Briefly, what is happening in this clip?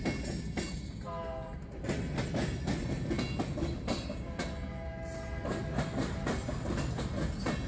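Union Pacific freight train rolling past close by.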